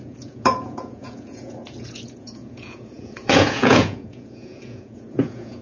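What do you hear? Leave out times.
A metal spoon clinking and scraping against a ceramic casserole dish.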